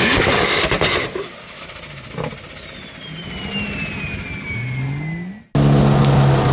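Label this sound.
car engine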